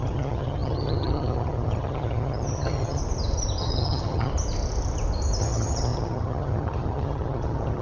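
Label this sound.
birds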